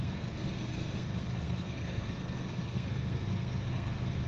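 Scania K230UB bus's five-cylinder diesel engine running steadily at a constant pitch, heard from inside the passenger saloon.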